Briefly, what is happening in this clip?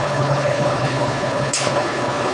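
TIG welding stainless steel spoons: a steady hiss with a faint hum, broken by a few short crackles.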